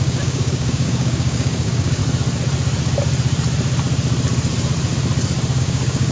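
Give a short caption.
A steady low mechanical hum over an even hiss, unchanging throughout, like a running engine heard nearby.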